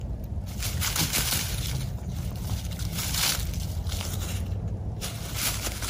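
Dry fallen leaves rustling and crunching in irregular bursts as a dog roots and paws at the base of a tree, with louder crunches about one and a half and three and a half seconds in.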